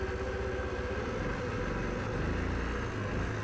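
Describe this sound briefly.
Small all-terrain vehicle engine running under way.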